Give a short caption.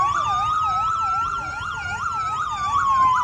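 Two emergency-vehicle sirens sounding together.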